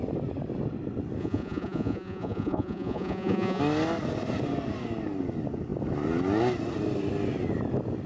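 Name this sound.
motorcycle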